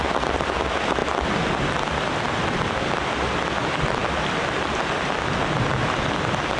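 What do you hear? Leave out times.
Heavy rain falling steadily, a loud, even hiss with no break.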